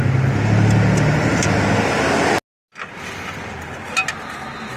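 A steady low motor hum, like a vehicle engine running, stops abruptly about two and a half seconds in. After it comes quieter background with a few light clicks of metal parts being handled.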